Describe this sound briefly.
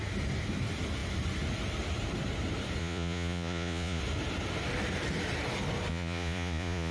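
South Western Railway Class 444 Desiro electric multiple unit pulling out of the station.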